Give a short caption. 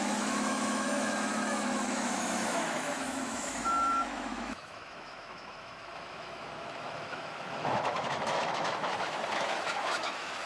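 Diesel engines of heavy snow-clearing machines (a backhoe loader, a wheel loader and a plough truck) running under load as they push snow. The sound changes abruptly several times, and a reversing beep sounds briefly a couple of times.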